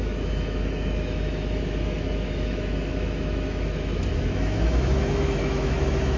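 Doosan DX19 mini excavator's diesel engine running steadily. About four and a half seconds in it grows louder and deeper and a steady whine joins it as the machine is worked.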